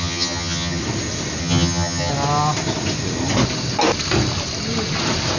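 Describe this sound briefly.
A steady stream of water running or pouring.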